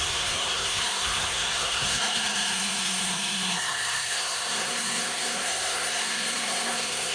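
An electric angle grinder running at full speed, its cut-off disc cutting through a thin aluminium sheet with a steady motor whine under a harsh grinding noise. About three and a half seconds in, the sound changes abruptly to a steady ringing drone of several held pitches.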